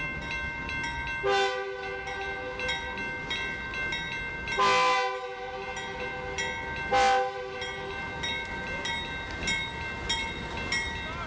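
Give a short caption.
A BNSF diesel freight locomotive sounds its multi-note air horn in three blasts.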